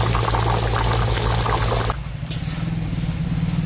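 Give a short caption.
Curry boiling hard in an iron kadai over a wood fire: a dense bubbling and popping.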